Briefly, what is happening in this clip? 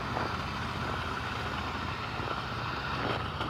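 Steady outdoor rumble with wind on the microphone and a constant low hum, broken by a few soft knocks.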